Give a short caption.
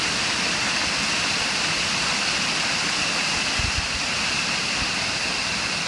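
Waterfall pouring steadily, a constant rush of falling water.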